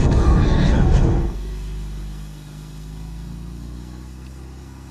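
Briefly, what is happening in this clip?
Steady low road and engine rumble inside the cabin of a Porsche 911 Targa 4 GTS on the move.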